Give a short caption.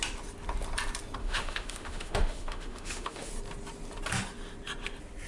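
Irregular small clicks, taps and rattles of plastic and metal as a case fan is lifted out of a small PC case and remounted, with cables being moved around, over a faint steady hum.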